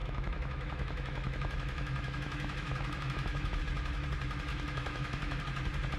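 Drums played with sticks in a fast, continuous stream of strokes, a dense rattling roll like rapid fire, with steady pitched tones held underneath.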